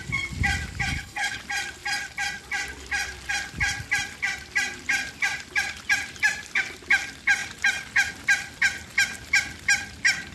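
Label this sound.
goose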